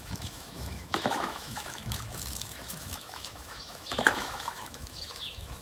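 Water poured from a plastic jug over a wet Bernese Mountain Dog's coat, splashing and trickling as the dog is rinsed, with two louder splashes, one about half a second in and one about three and a half seconds in.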